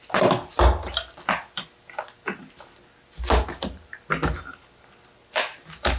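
Steel tractor top link handled and laid down on a workbench: a sharp knock at the start, then several scattered clunks and clicks.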